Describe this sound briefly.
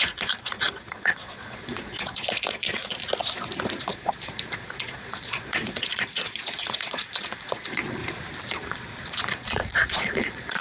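A small poodle eating.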